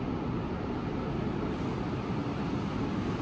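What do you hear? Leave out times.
Rubber-tyred metro train pulling into the station.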